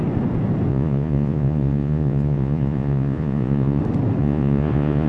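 Steady aircraft engine noise on an airfield: a low, even rush with no distinct beats or events.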